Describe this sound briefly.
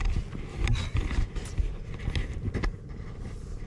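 Scattered knocks and clicks from handling on a wooden outrigger fishing boat over a steady low rumble.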